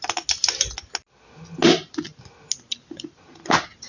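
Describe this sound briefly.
Small plastic toys being handled.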